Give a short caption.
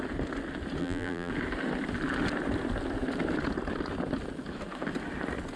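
Mountain bike riding fast down a dry, rocky dirt trail: steady tyre noise on dirt and loose stones, with the bike rattling and knocking over bumps.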